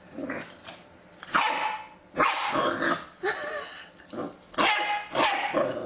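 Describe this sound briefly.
A young dachshund puppy barking over and over, a dozen or so short barks.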